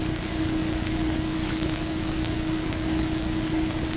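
A steady hiss with a constant low hum, unchanging throughout, and a few faint clicks.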